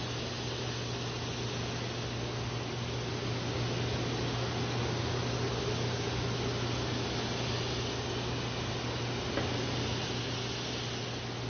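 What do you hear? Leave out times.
Disinfectant fogging machine running, a steady spraying hiss over a low motor hum.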